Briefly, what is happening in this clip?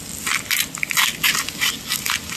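Taped paper squishy being handled and pressed shut by hand, giving faint, irregular crinkles and small clicks of paper and packing tape.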